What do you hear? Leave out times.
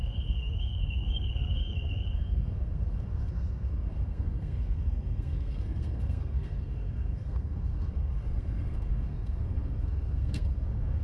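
Steady low rumble of wind and the ferry underway on its open deck.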